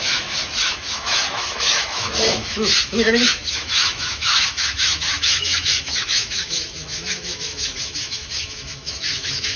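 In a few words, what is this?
scrubbing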